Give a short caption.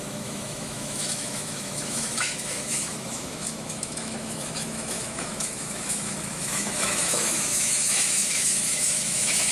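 Hydraulic excavator's diesel engine running steadily under load while its pulverizer attachment crushes concrete and masonry, with sharp cracks of breaking material now and then.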